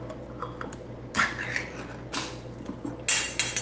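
Three short metallic clatters and scrapes of kitchenware being handled, about a second apart, the last one the longest and loudest.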